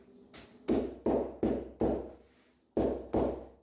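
Wide-bladed pizza knife chopping down through a baked pizza onto its cardboard base: about seven sharp strokes, roughly three a second, with a short pause halfway through.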